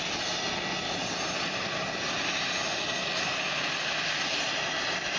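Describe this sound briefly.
Airbus A320 airliner's twin jet engines running at taxi power as it rolls along the taxiway: a steady rumble with a high whine.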